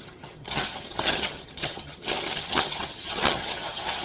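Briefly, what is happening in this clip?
Plastic Ziploc bag crinkling in irregular bursts as crumbly egg-noodle dough inside it is squeezed and kneaded by hand, pressing the dry crumbs together into one dough.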